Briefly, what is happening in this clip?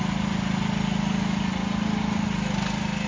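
AGT Industrial QS12R mini excavator's small engine running steadily while the machine is operated, with a few brief clicks over the engine.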